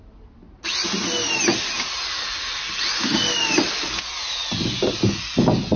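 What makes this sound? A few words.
screw gun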